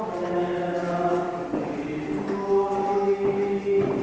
Soundscapes > Other
007A 091116 0435-2 SP Procession at Santuario del Saliente
Procession at Santuario del Saliente. Recorded in June 2025 with a Yamaha pocketrak c24. Fade in/out applied in Audacity. Please note that this audio file has been kindly recorded by Dominique LUCE, who is a photographer.
holy, ladiessong, Nuestra-Senora-del-Saliente, mass, field-recording, Catholic, women, religion, prayer, sanctuary, voice, procession, atmosphere, ambience, male, soundscape, believers, priest, religious, church, female, singing, Spain, sparrows, chanting, praying, men